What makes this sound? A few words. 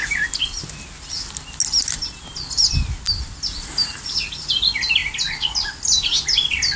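birds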